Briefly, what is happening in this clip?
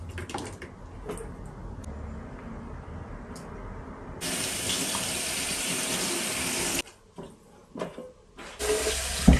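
Knife chopping on a plastic cutting board.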